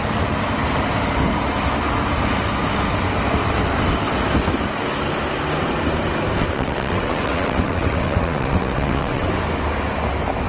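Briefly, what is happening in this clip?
Scania P440 6x6 dump truck's inline-six diesel engine running steadily as the loaded truck drives slowly through mud.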